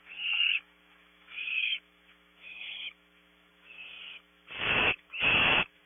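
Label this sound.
barn owl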